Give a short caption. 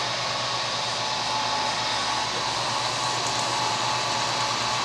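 Milling machine spindle running at high speed, a steady mechanical whine, as a small 3.2 mm drill bores the tapping hole for an M4 thread through a metal block.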